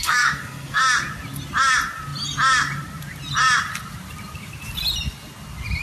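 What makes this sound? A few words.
crow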